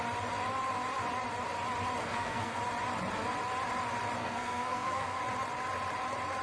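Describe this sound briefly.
Compressed-air-driven Magnevane M15 Swordfish chainsaw running and cutting through a wooden beam, a steady whine that wavers slightly in pitch. The saw is fed at a low 2 bar air pressure, so it cuts slowly.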